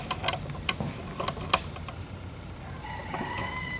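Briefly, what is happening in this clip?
Scattered light clicks and knocks of objects being picked up and moved while rummaging around a workshop.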